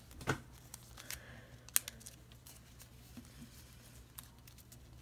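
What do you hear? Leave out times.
Origami paper being folded and creased by hand on a table: faint scattered crinkles and many sharp little ticks, a few of them much louder than the rest, over a low steady hum.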